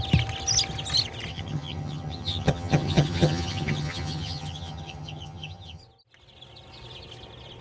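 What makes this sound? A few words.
chicks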